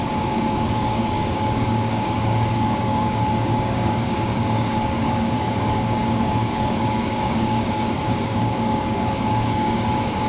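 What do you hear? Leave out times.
Steady machine hum with a constant rushing noise under two steady tones.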